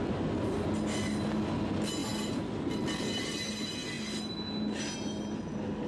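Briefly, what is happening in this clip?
GE Dash 8-40CW (C40-8W) diesel locomotive approaching and passing, growing steadily louder.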